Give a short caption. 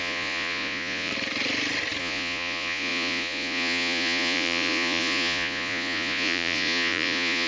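Honda 650 single-cylinder four-stroke enduro motorcycle ridden along a dirt trail, the engine pulling steadily under throttle with brief dips when the throttle eases, mixed with heavy wind rush over the helmet-camera microphone.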